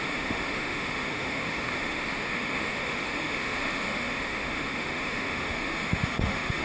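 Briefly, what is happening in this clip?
Whitewater river rapids rushing steadily.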